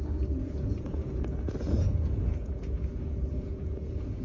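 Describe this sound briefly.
A moving vehicle running with a steady low rumble.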